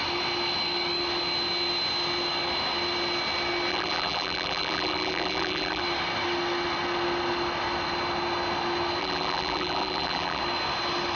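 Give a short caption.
Airbus A330-200 MRTT tanker taxiing, its two General Electric CF6-80E1 turbofans running at taxi power.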